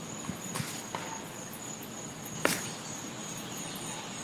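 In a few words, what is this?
pool noodle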